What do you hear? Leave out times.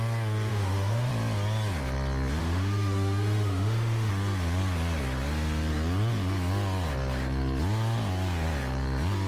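Two-stroke chainsaw cutting through charred timber beams, its engine pitch rising and falling as the chain bites.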